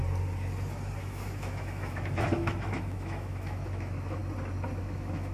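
JCB 3DX backhoe loader's diesel engine running steadily as the backhoe digs, with a short cluster of knocks and scrapes about two seconds in as the bucket works through soil and stones.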